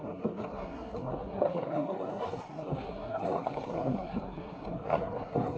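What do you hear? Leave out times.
Sea water rushing and splashing along a fishing kayak's hull as it is paddled at speed over choppy water. Irregular sharper splashes come from the paddle strokes.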